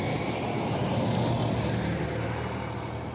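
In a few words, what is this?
armored vehicle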